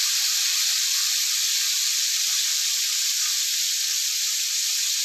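Red snapper heads frying in hot oil in a wok, a steady sizzle.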